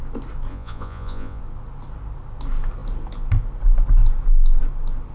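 Computer keyboard typing and mouse clicks, scattered and irregular, with a dull low thump about four and a half seconds in.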